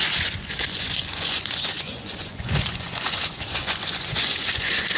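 Thin white packing wrap crinkling faintly in irregular crackles as hands unfold it.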